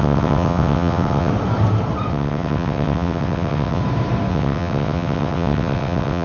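Melbourne tram running, heard from inside the passenger cabin: a steady rumble of wheels on the rails with a faint steady high tone over it.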